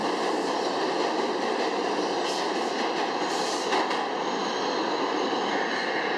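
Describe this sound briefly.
New York City subway express train of R142/R142A cars running through an underground local station on the express track.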